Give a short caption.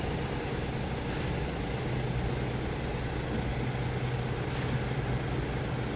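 Semi-truck's diesel engine running at low revs as the rig is eased slowly back toward a loading ramp, with a steady low hum and two brief faint hisses.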